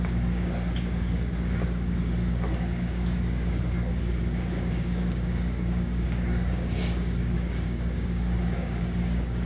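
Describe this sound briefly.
Steady low hum, with a few faint clicks.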